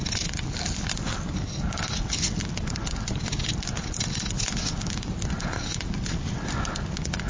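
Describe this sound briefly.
A Finnish-style knife blade peeling a raw potato: a run of short, irregular scraping strokes as the skin is shaved away.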